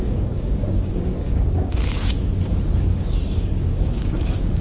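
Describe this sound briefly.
Katuk (rau ngót) leaves being stripped off their stems by hand.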